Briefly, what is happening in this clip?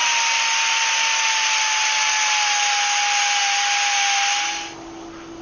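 Angle grinder with a thin cutoff wheel cutting through a metal piano hinge: a steady grinding hiss over the motor's whine, which sags slowly in pitch under load.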